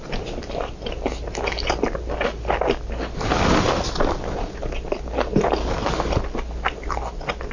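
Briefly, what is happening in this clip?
Close-miked biting, crunching and chewing of a fried BHC Bburing hot dog.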